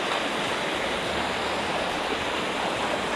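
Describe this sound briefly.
Small mountain stream tumbling over rocks in little cascades: a steady rushing of water.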